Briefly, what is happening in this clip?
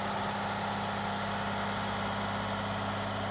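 Diesel engines of a Loram rail grinder train running in a steady, unchanging drone as the train passes slowly, with a constant low hum.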